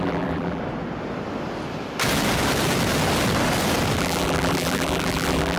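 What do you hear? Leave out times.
Building implosion of a 30-story skyscraper. A low rumble fades.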